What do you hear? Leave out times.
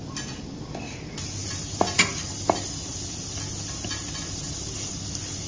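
A wooden spoon stirring and scraping onions and walnuts frying in a stainless steel pot, with light knocks of the spoon against the pan.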